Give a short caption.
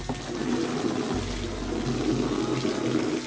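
Water running steadily from a garden tap through a short pipe and splashing onto wet concrete, with rain falling.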